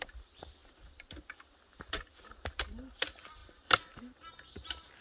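Footsteps on a forest path, with dry leaves and twigs crunching and snapping underfoot in an irregular run of sharp clicks; the loudest snap comes about three and a half seconds in.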